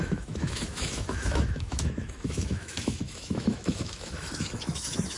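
Horses' hooves striking dry, packed earth as the horses trot and canter: an uneven run of thuds.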